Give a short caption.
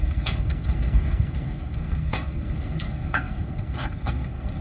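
A metal hoe blade chopping and scraping into soft soil while digging a hole.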